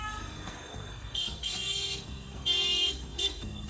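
Street traffic rumbling, with several short, shrill horn toots in quick succession between about one and a half and three and a half seconds in.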